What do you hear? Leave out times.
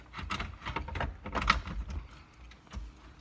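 Irregular clicks, taps and knocks of plastic trim parts and cable connectors being handled in a car dashboard.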